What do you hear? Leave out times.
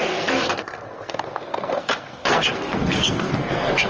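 Skateboard wheels rolling loudly on rough pavement, with several sharp clacks of the board hitting the ground. The rolling noise breaks off and starts again abruptly a few times.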